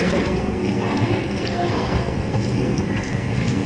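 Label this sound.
bowl and hand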